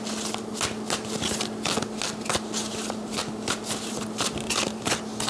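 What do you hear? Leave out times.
Tarot deck being shuffled by hand: a long run of soft, irregular card clicks and slides. A faint steady hum sits underneath.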